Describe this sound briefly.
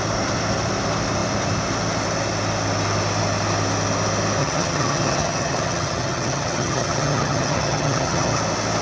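Heavy tow truck's diesel engine running steadily under winching load while its cables pull a tipped-over Cat 963C track loader back upright.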